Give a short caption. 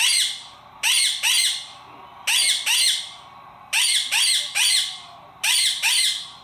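Indian ringneck parakeet (rose-ringed parakeet) screeching.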